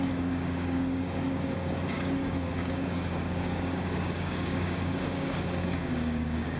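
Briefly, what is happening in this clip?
Cat 385C excavator's C18 diesel engine running under hydraulic load as the bucket digs.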